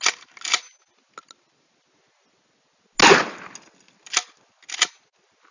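A 12-gauge shotgun fires once about two and a half seconds in, a single loud shot with a short echo tail. Two sharp clacks of the action being cycled come just before the shot, and two more about a second after it.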